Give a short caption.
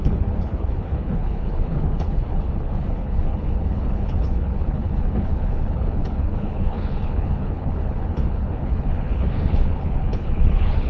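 Cab interior sound of a Volvo FH 500 Aero truck driving on a country road: a steady low drone of the diesel engine and tyres.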